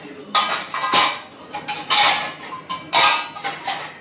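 Metal dishes clinking and clattering against each other and the wire rack as they are taken from a stainless steel dish rack, several clatters about a second apart.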